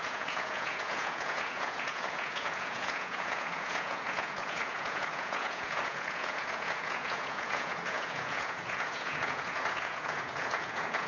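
Large audience applauding, a dense steady clapping that holds at one level throughout.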